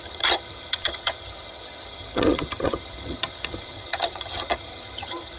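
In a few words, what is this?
USB flash drive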